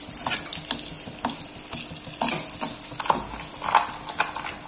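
Hot ghee sizzling in a metal kadai over a gas flame, with a metal spatula scraping and tapping against the pan now and then.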